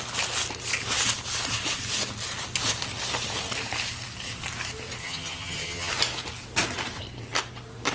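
Paper napkin rustling and crinkling close to the microphone as a mouth is wiped, then a few sharp crinkles of a paper takeout bag being grabbed near the end, the loudest of them about eight seconds in.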